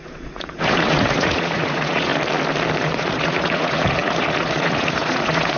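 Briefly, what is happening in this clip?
Tomato salsa bubbling and spitting in a skillet as it boils down to reduce its juice.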